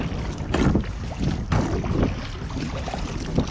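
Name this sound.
kayak paddle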